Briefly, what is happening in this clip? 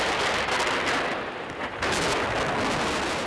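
Thunder rolling over steady heavy rain.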